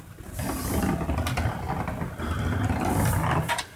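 A large 3D-printed plastic geode sphericon rolling across a hard tabletop: an uneven low rumble as it tips from one rolling surface to the next, with a few light knocks, dying away near the end.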